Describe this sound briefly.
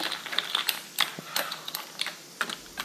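Golden apple snails cooking in a pan of bubbling sauce.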